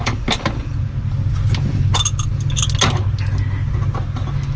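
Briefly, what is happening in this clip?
A small hand wrench clinking and clicking against the nuts and lugs on a boat battery's terminals as the cable connections are tightened: irregular, sharp metallic clicks, over a steady low hum.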